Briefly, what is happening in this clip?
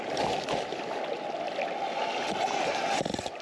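River water rushing and lapping, a steady rush throughout.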